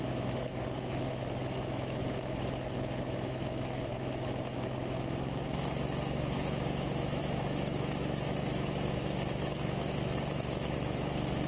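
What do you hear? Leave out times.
Hovercraft engine and fan running steadily while the craft is under way, heard from on board as a loud, unbroken drone with a strong low engine note.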